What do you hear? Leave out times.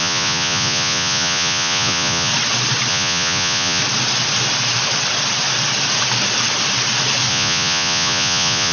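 Mountain waterfall rushing steadily, an even hiss of falling water.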